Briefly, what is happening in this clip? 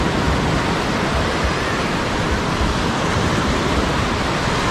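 Steady wash of waves on the beach with wind on the microphone, an even, unbroken rush of noise.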